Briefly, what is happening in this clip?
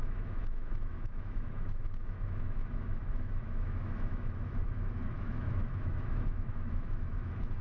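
Car driving at slow road speed, its engine and tyre noise a steady low rumble.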